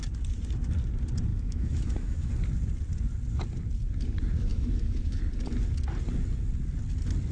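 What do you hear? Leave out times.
Wind rumbling on the camera microphone of a mountain bike riding fast down a rough dirt singletrack, with the bike's frame and parts rattling and knocking over the bumps throughout.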